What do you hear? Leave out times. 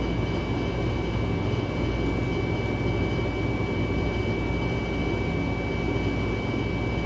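Steady mechanical hum and hiss with a constant thin high whine above it, unchanging throughout.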